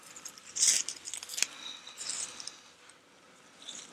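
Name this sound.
footsteps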